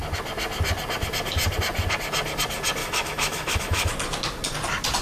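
Stylus nib scratching and tapping across the surface of a graphics pen display during drawing strokes: a quick, dense run of small scratchy ticks.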